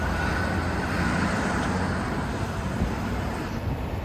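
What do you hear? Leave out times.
Street traffic noise: a steady hum of road vehicles.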